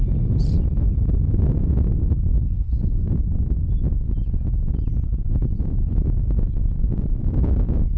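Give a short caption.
Outdoor ambience made up mostly of wind rumbling and buffeting against the microphone.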